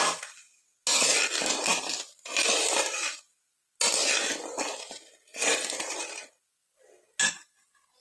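Slotted steel spatula scraping and stirring across the bottom of a steel pot of dissolving sugar syrup, in five strokes of a second or so each. A short sharp clink of metal near the end.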